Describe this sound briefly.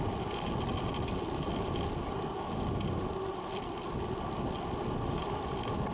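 Wind buffeting and road rumble picked up by a handlebar-mounted GoPro Hero 2 on a mountain bike rolling along a paved trail: a loud, muffled, fluctuating rush.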